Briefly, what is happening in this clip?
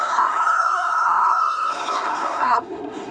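A person screaming in a car: a couple of short high cries.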